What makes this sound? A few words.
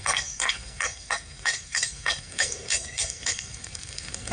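frying onions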